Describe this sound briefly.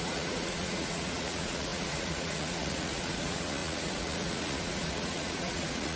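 Waterfall pouring into a rock pool: a steady, even rush of falling water.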